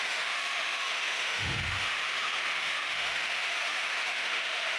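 Steady, even hiss with no speech, and a brief low thump about one and a half seconds in.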